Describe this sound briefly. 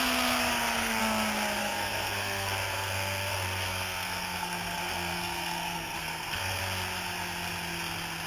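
Sport motorcycle's engine heard from an onboard camera with steady wind noise.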